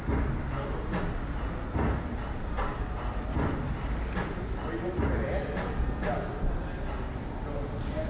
Antonigasse, Wien, Austria - Morning in Antonigasse
Drummer is practicing.